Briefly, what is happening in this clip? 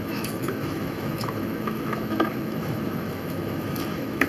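Metal forks clicking and scraping on a plate and a plastic takeout tray, with chewing and mouth sounds. The clicks are scattered and irregular.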